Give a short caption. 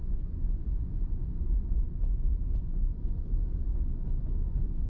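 Steady low rumble of a car driving at speed: tyre, road and engine noise heard from inside the cabin.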